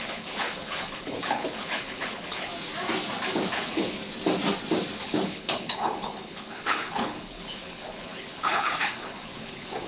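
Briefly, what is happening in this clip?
Ramen kitchen at work.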